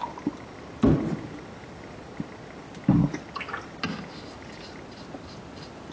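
Plastic paint bottle with a plugged-up nozzle being handled on the work table: a sharp knock about a second in, a second knock around three seconds, and small clicks between.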